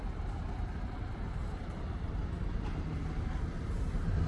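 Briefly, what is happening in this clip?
Street traffic on cobblestones: a city bus and cars driving past at low speed, a steady low rumble throughout.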